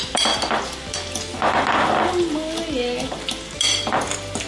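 Metal cutlery mashing avocado in a glass bowl: a few sharp clinks against the glass just after the start and again near the end, with soft scraping and mashing between. Chickpeas sizzle in a frying pan underneath.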